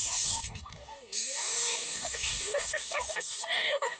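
Aerosol can of Holi snow foam spraying, a hiss that comes in several bursts, with voices in the background.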